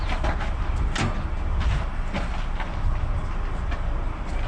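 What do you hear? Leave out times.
Truck-yard background noise.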